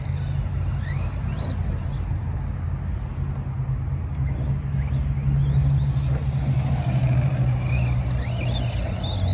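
Arrma Big Rock 3S RC monster truck's brushless motor driving at a distance, its faint whine rising in pitch several times as the throttle is opened. A steady low rumble runs underneath.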